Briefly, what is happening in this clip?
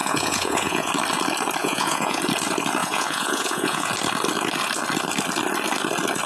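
Water from a hydraulic ram pump's 3/4-inch output pipe pouring out and splashing steadily, with many small irregular ticks. It is a fairly large flow, a sign that the pump is delivering well.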